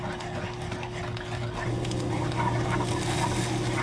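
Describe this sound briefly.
Eggs cracked into a square nonstick frying pan and scrambled with garlic chives.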